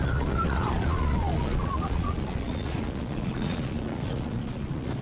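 Bush ambience with birds calling: a run of quick warbling, gliding notes in the first second or so, then scattered short high chirps over a soft background hiss.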